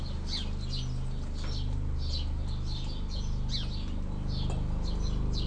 Luttons, UK - helicopter fly past ...
helicopter fly past ... lavalier mics clipped to door uprights ...